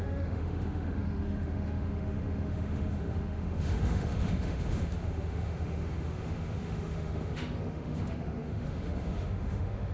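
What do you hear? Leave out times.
Scania K230UB single-deck city bus's five-cylinder diesel engine running under way, heard from inside the passenger cabin: a steady low drone with road noise, its pitch shifting a little as the bus speeds up and eases off.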